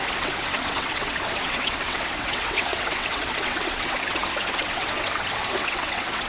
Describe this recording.
the city, the country & me: may 7, 2011